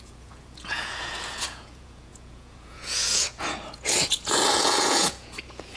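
A person slurping naengmyeon, thin cold buckwheat noodles, in several noisy pulls; the longest and loudest comes just past the middle. A run of short chewing smacks follows near the end.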